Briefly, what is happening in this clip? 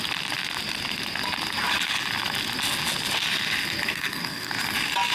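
Two eggs frying in a small skillet on a canister gas stove.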